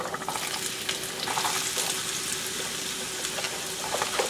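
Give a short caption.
Minced garlic sizzling in hot oil in a nonstick wok, stirred with a wooden spatula that scrapes and taps against the pan.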